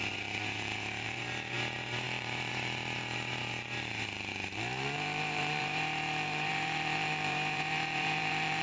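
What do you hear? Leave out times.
26cc two-stroke brush cutter engine (34 mm bore) running.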